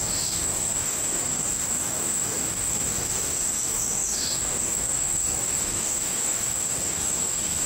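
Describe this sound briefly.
Steady high-pitched drone of insects.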